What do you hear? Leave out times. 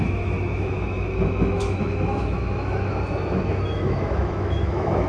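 E235 series Yamanote Line train with a Mitsubishi full-SiC VVVF inverter, running and heard from inside the car.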